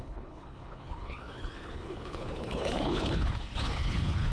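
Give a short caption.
Large electric RC monster truck's brushless motor whining.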